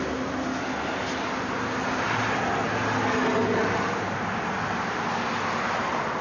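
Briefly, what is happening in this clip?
Steady motor-vehicle noise, engines running with the sound of traffic, swelling and fading several times.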